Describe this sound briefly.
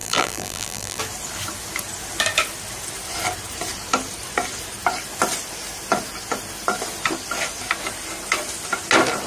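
Cashew nuts frying in ghee in a nonstick pan, a steady sizzle, while a wooden spatula stirs them with irregular scrapes and taps against the pan.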